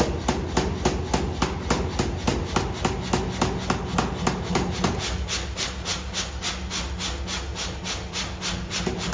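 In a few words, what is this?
power hammer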